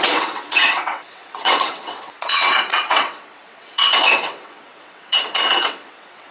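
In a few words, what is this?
dishes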